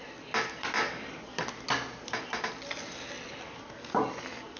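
Irregular sharp clicks and light clinks, about nine in the first three seconds and a strong one a little after four seconds in. This is an iPad Air 2's display assembly and metal frame being handled as the screen is detached and lifted off.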